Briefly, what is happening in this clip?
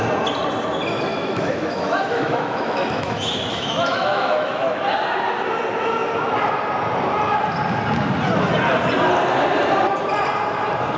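Live futsal play in a large indoor sports hall: players' voices shouting and calling over each other, with the ball thudding on the wooden floor as it is kicked and passed, all with hall echo.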